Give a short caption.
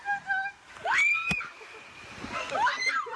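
Riders screaming and shrieking in repeated high-pitched outbursts over the rush and splash of water as a raft slides down a water-park slide.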